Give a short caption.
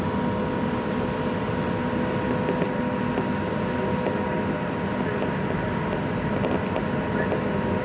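Cabin noise of a Boeing 737-700 taxiing, its CFM56-7B engines running at low power: an even rumble with a steady whine.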